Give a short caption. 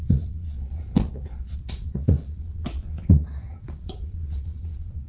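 Irregular thumps and scuffs from kicking legs in canvas sneakers, about ten knocks.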